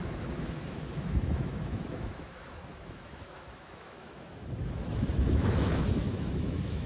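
Storm waves crashing against a seawall, with strong wind buffeting the microphone. A big wave breaks about four seconds in, the loudest moment.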